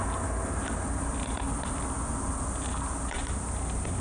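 Hobby knife cutting and picking a small hole out of a model airplane wing's control surface: a scatter of small irregular clicks and scratches, the sharpest about three seconds in, over a steady low hum.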